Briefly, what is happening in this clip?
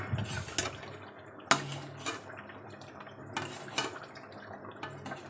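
Perforated metal skimmer ladle scraping and clinking against a metal kadai while stirring a thin, watery curry, with the gravy sloshing. Strokes come irregularly.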